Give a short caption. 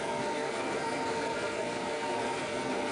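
Dry offset plastic cup printing machine running at production speed. It makes a steady, unbroken mechanical hum with constant whining tones.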